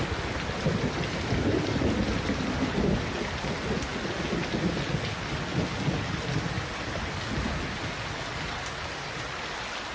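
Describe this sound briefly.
Steady rain falling on leaves and a wet paved yard.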